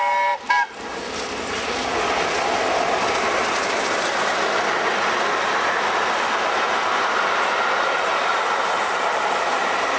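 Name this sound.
steam train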